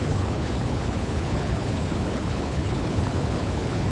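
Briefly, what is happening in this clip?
Steady wind rushing over a phone's microphone, an even roar heaviest in the low end, with no breaks.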